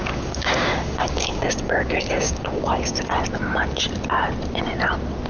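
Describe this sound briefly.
Close-miked chewing of a mouthful of burger and fries, with many small wet mouth clicks and smacks coming irregularly throughout.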